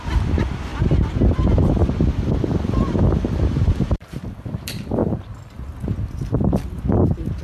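Outdoor handheld phone recording: wind buffeting the microphone with indistinct voices of people around, then an abrupt drop in level about halfway through, followed by a few scattered thumps.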